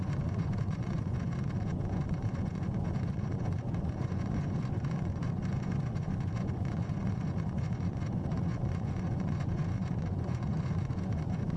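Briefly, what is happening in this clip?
Steady cabin noise inside a Boeing 777-300ER in the climb: its GE90-115B engines at climb power and the airflow over the fuselage make an even, loud low rumble with faint steady tones above.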